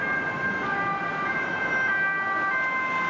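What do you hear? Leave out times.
Dutch police van's two-tone siren, alternating between a high and a low note, over traffic noise.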